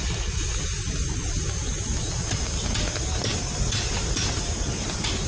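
Night-time outdoor ambience: a low steady rumble under a faint high insect-like hum. About halfway through, regular sharp clicks begin, about two a second, like ticking.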